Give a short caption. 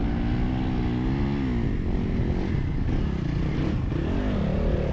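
Wind buffeting the microphone, with a dirt bike's engine revving up and down.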